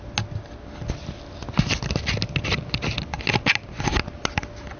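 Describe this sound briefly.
Small action camera being handled at close range, likely taken off its mount: scattered clicks, knocks and scrapes over a faint steady hum.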